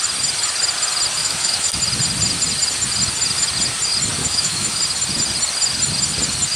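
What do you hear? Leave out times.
Steady chorus of insects, an evenly pulsing high trill at two pitches that holds throughout, with occasional low rumbling underneath.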